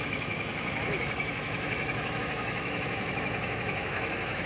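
Diesel engine of a tractor-trailer hauling a shipping container, running steadily at low revs as the truck crawls past.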